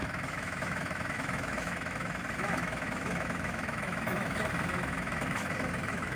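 Radio-controlled dump truck running with a steady mechanical hum as it drives through loose sand under a load of sand.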